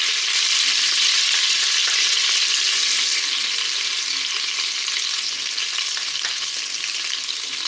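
Vinegar and honey sizzling and bubbling hard in the hot bowl of a Moulinex Cookeo multicooker on its browning setting, while a spoon stirs them. The dense crackling hiss slowly dies down.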